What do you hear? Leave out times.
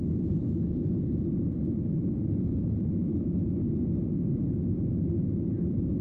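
Boeing 737-800's CFM56-7B turbofans at takeoff thrust and the rush of air past the fuselage, heard from inside the cabin over the wing during takeoff and climb-out: a loud, steady low rumble.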